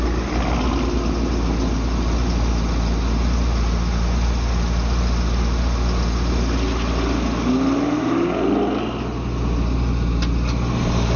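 Car engine idling with a steady low drone, revving up briefly about seven and a half seconds in.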